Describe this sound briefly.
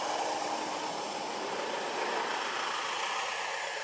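A vehicle passing by out of sight.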